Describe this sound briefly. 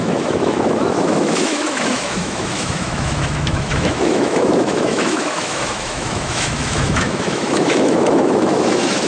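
Wind buffeting the microphone over the sea washing and splashing against the side of a fishing boat, swelling and easing in slow gusts.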